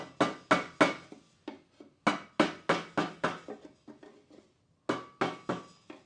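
Hammer blows through a wooden block onto a rust-seized bearing and its housing, driving it free. The strikes come about three a second in runs broken by short pauses, each with a brief metallic ring.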